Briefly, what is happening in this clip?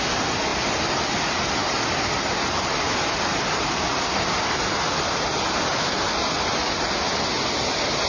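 Floodwater rushing and churning through a canal outlet.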